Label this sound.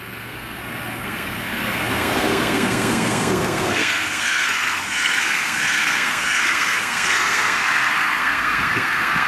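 train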